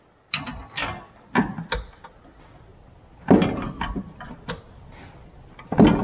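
Scattered light clicks and knocks of small metal parts being handled and fitted at an air-conditioning receiver-drier, with one sharper knock about three and a half seconds in and a few more near the end.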